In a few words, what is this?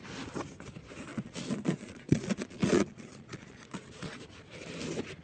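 crunching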